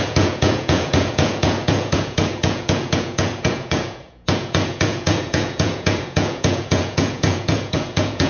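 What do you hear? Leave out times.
Angle grinder with a small cutting disc cutting steel plate, its motor whine dipping under load.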